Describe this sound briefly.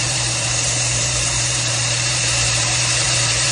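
A steady low hum under an even hiss, unchanging throughout, with no distinct knocks or clicks.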